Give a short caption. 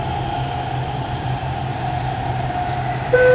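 Dubai Metro train running, heard from inside the carriage: a steady low rumble with a motor whine that sinks slightly in pitch.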